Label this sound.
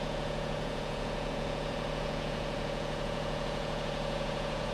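diesel engine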